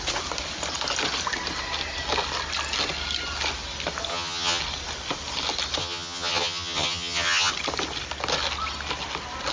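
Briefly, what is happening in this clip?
Fingers rubbing and stirring black pepper seeds in water inside a plastic colander, a continuous run of small irregular clicks and swishes as the pulp is scrubbed off the seeds.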